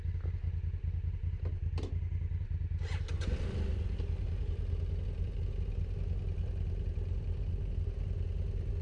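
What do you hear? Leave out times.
An adventure motorcycle's engine runs steadily under way as a continuous low drone.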